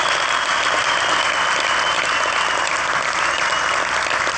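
Audience applauding in a large convention hall, a dense steady patter of many hands clapping that slowly dies down near the end. A thin high steady tone sounds over it for the first few seconds.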